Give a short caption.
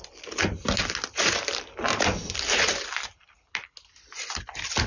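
Glossy slime mixed with clay and makeup being squeezed and stretched by hand: irregular sticky pops, crackles and squelches in clusters, with a few brief pauses.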